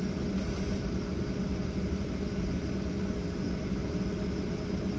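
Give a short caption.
Cabin noise of a Boeing 737-800 taxiing, heard from a seat over the wing.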